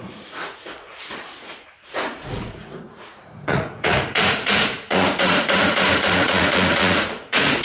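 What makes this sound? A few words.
hammer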